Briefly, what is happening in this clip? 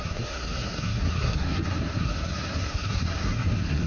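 Motorcycle engine running steadily while riding a dirt track, with heavy wind noise on the microphone and a few brief knocks from bumps.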